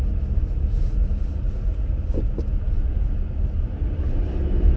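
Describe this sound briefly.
Steady low rumble inside a Subaru Crosstrek's cabin while it drives on a snow-covered road: winter-tyre and road noise with engine hum, and a few faint clicks.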